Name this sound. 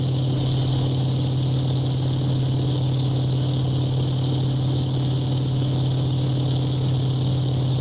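aircraft engine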